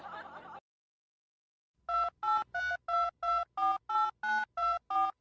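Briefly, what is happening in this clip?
Touch-tone telephone keypad beeps.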